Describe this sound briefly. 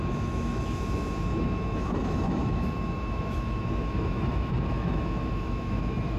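Kintetsu electric trains moving slowly through a station.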